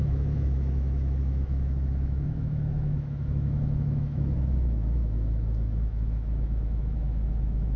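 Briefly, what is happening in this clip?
Ram pickup's Cummins inline-six turbo-diesel with a straight-piped exhaust, heard from inside the cab while driving: a low drone that steps up and down in pitch several times.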